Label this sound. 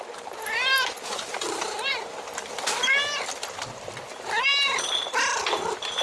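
cat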